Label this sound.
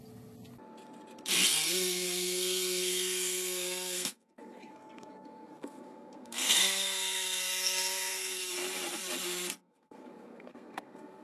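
power tool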